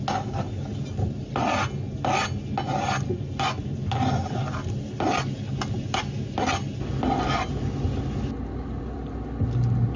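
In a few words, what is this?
knife scraping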